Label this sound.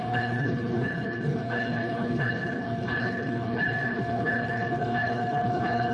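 train bell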